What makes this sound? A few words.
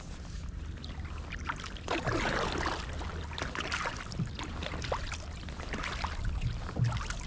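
kayak paddle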